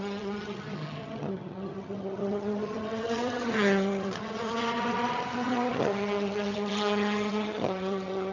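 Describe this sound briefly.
Turbocharged BMW S14B20 2.0-litre four-cylinder in a BMW E36 time attack car, heard from trackside at speed. The engine's pitch climbs repeatedly and drops abruptly at each sequential gearshift, with a few sharp cracks.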